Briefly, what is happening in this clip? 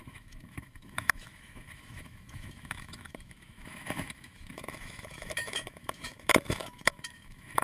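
A climber moving over loose volcanic rock: footsteps on scree and rock with irregular clinks and knocks of climbing gear, and rope and clothing rubbing against the camera.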